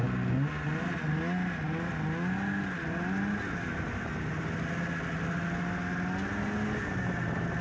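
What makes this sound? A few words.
snowmobile engine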